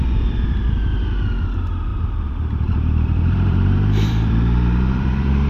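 Triumph Sprint GT 1050's inline three-cylinder engine on the move, a raspy triple. It eases off with a falling note for the first couple of seconds, then pulls again with a steadily rising note.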